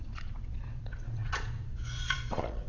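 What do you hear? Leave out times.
Close-miked mouth sounds of an eater: chewing and swallowing with small wet clicks and smacks.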